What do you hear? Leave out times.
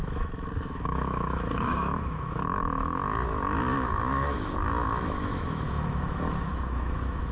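2011 Kawasaki KX450F dirt bike's single-cylinder four-stroke engine running hard under race riding.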